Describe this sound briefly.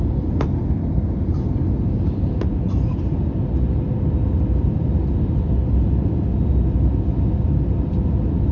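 Steady low rumble of jet engine and airflow heard inside the cabin of an Airbus A321 airliner on final approach, with a faint steady hum tone.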